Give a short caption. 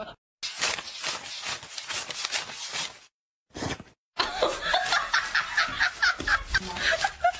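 A person laughing in quick repeated bursts, with rapid papery flicking between, as of banknotes being counted by hand.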